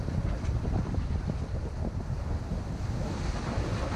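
Wind buffeting the microphone in a steady low rumble, over waves washing against the granite jetty rocks.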